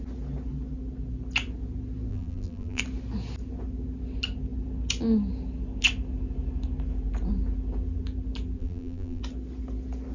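Hands massaging bare skin, with scattered light clicks and taps over a steady low hum.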